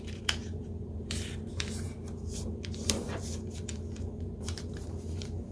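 Origami paper being folded and creased by hand: faint, scattered crinkles and rustles of the sheet, over a low steady hum.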